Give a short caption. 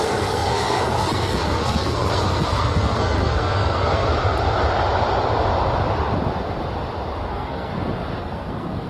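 Boeing 747-400's four jet engines spooling up for takeoff.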